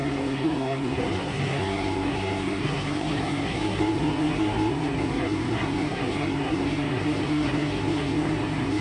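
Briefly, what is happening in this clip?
VT-180D mini tractor's diesel engine running steadily under load as it pulls a rotary tiller through flooded paddy mud.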